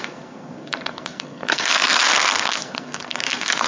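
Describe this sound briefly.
Crinkling of clear plastic packaging as strips of sealed diamond-painting drill bags are handled and turned over. It comes in several bouts of rustling with near-quiet gaps between them.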